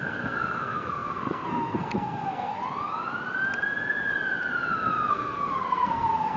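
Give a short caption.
Siren wailing.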